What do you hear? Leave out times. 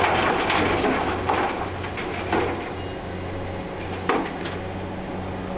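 Hitachi Zaxis 470 LCH excavator working.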